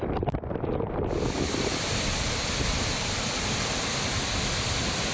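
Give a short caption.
Waterfall spray beating on a head-mounted camera, a muffled rush with scattered knocks.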